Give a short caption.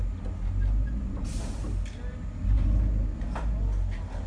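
Large truck's diesel engine idling, a steady low rumble.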